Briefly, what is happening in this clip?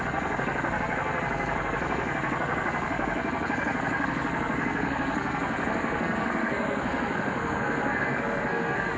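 Diesel engine of a mobile rice mill running steadily under load, with a fast even pulse and a steady whine from the milling machinery.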